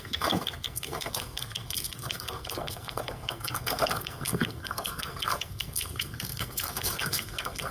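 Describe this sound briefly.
Puppies licking yogurt from plastic cups.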